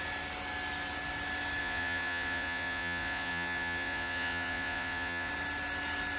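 Hot-air plastic welding gun blowing steadily, an even rush of air with a constant whine from its blower, while polypropylene (PP) welding rod is melted into a plastic tank seam.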